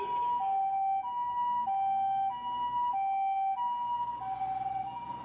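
Japanese ambulance's two-tone siren sounding, alternating evenly between a higher and a lower tone about every two-thirds of a second, with a low vehicle rumble beneath.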